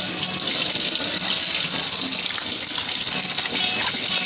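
A hand squishing and mixing raw chicken pieces with sauces in a plastic bowl to marinate them: a steady wet, squelching noise.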